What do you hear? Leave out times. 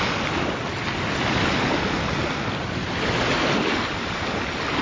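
Small waves of the Sea of Azov washing onto a sandy shore.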